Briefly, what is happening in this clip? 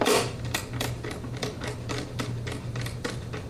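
A nut driver threading and tightening the blower housing cover bolts on a Briggs & Stratton mower engine.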